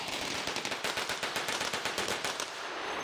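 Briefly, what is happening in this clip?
Blank-firing guns in a mock battle: rapid strings of automatic fire mixed with single rifle shots, echoing around the station.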